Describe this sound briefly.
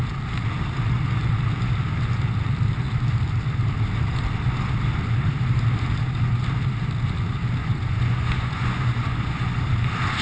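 Wind rushing over a helmet-mounted camera's microphone under an open parachute, a steady low rumble with three brief hissing gusts.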